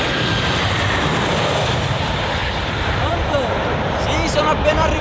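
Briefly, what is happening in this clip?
An airplane passing low overhead.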